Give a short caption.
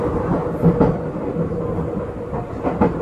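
Izukyu 8000 series electric train running along the line: a steady rolling rumble with a constant hum and repeated sharp clicks of the wheels over rail joints.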